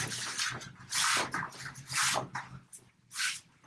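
Rustling and scuffing from martial-arts uniforms and bare feet shuffling on a foam mat, in four short swishes about a second apart as the arm is pulled and the feet slide, over a faint low hum.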